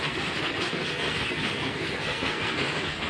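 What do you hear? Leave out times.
Indian Railways freight train of open-top bogie wagons rolling past close by: a steady, loud rumble with the wheels clattering over the rails.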